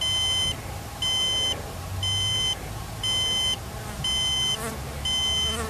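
Rocket altimeter beeping out its recorded peak altitude: high, steady half-second beeps, one a second. Here it counts off the final digit, 8, of a 2,888-foot apogee reading.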